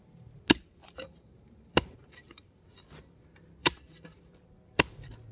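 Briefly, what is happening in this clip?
An Ames folding military shovel chopping into heavy, rocky clay soil.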